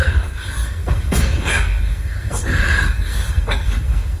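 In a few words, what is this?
breathing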